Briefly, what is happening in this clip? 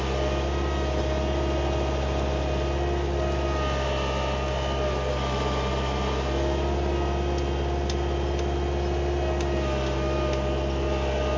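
Gehl 4625SX skid steer running steadily at a constant engine speed: a deep, even drone with several steady higher tones over it.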